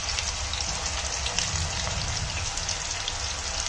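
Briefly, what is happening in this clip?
Crinkle-cut raw banana slices deep-frying in a steel kadhai of hot oil: a steady sizzle with scattered small crackles.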